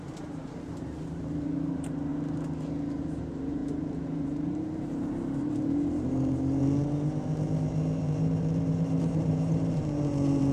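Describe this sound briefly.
Go-Ahead London bus EH179's engine and drive heard from inside the saloon, pulling away.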